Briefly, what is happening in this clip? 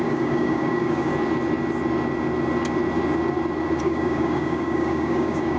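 Steady in-flight cabin drone of a Boeing 737-800 heard from a window seat over the wing: CFM56-7B engine and airflow noise with a thin, steady high whine.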